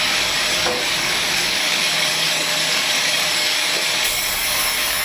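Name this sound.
band saw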